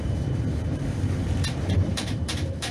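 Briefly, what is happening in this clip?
Tram running along its rails: a steady low rumble of wheels and motors.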